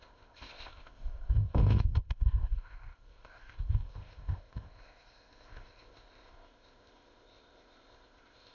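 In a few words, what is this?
skateboard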